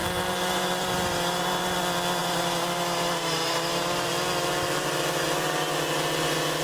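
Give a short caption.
DJI Phantom 3 quadcopter flying close by: its four motors and propellers make a loud, steady buzzing whine of several pitches that waver slightly as it holds and shifts position.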